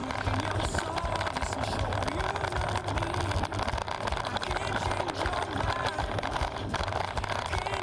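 Wind buffeting the microphone of a bike-mounted camera over the steady rattle and rumble of a Giant Trance 27.5 full-suspension mountain bike riding fast down a dirt forest trail.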